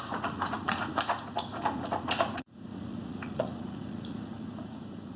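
A run of quick, irregular light clicks and taps for about two and a half seconds. It cuts off abruptly to quiet room tone with a faint steady hum and one small click.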